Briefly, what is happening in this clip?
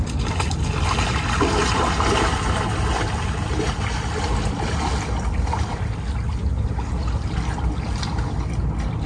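Water lapping and trickling at the shoreline over a steady low rumble.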